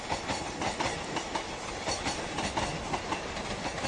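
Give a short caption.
Train running on the rails: a steady clatter of wheels over the track.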